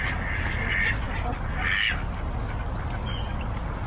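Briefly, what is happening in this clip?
Mallard ducks quacking.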